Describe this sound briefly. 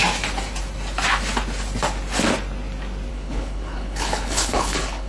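Irregular rustling, clicks and knocks from handling the sneakers and their packaging during unboxing, over a low steady hum.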